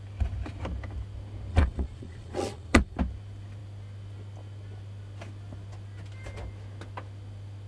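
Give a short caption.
Clicks and knocks of a screwdriver and the opened plastic and metal housing of a Makita 9237CB being handled on a workbench.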